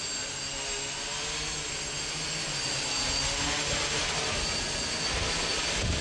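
3D-printed quadcopter's electric motors and propellers buzzing in flight, growing louder as it flies in close, with a few low thumps near the end.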